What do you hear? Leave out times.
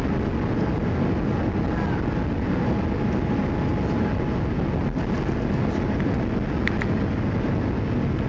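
Cabin noise of a Boeing 787-8 taking off, heard from inside: the engines at takeoff power and the air rushing past make a loud, steady rumble through the takeoff roll and the climb after liftoff.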